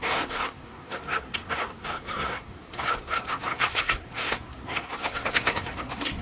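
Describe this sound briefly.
A hand-held scraper blade scraping rust and worn paint off a small pressed-steel toy-truck plate in many short, irregular strokes.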